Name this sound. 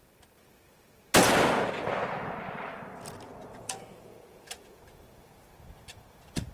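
rifle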